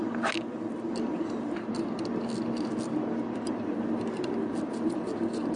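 Socket wrench on a bolt of a Nissan CVT oil strainer: one sharp metal clink about half a second in as the socket goes onto the bolt, then scattered light clicks as the bolt is turned. A steady low hum runs underneath.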